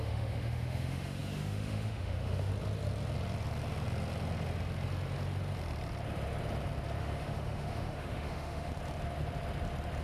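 BMW boxer flat-twin motorcycle engine running steadily at road speed, heard from the bike, with an even rush of wind and road noise.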